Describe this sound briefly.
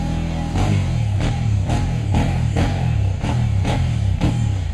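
Sport motorcycle engine revved hard through twin carbon-fibre silencers.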